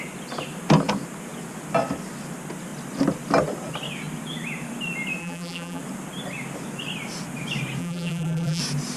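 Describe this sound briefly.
Light-bar mounting bracket being worked onto a roof rail by hand: a few scattered clicks and knocks.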